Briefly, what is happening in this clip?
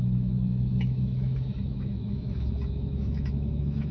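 A person chewing a mouthful of soft cookie with the mouth closed: many small, wet mouth clicks and smacks over a low steady hum.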